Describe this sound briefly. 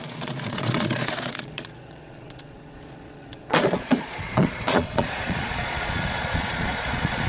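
Pressure-washer pump running steadily to drive a water-hydraulic log splitter, its sound dropping for several stretches as the load on the ram changes. Sharp cracks and knocks come in clusters from logs splitting and wood being handled on the steel table.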